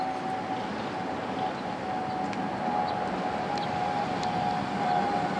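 Passenger train's brakes squealing with one steady high-pitched tone over the rumble of the train rolling slowly, a second higher squeal joining about four and a half seconds in.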